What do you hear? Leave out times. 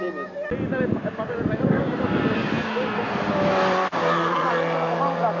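Rally car engines at high revs on a tarmac stage.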